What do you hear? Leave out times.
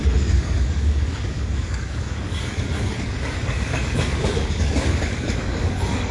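Freight cars rolling past at speed: a steady low rumble of steel wheels on the rails, with irregular clicks as the wheels cross the rail joints.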